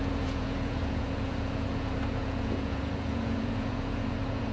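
Chevrolet Camaro ZL1's supercharged 6.2-litre V8 idling steadily.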